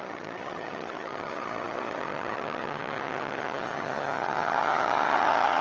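Road traffic noise: a passing vehicle swells to its loudest about five seconds in, then fades.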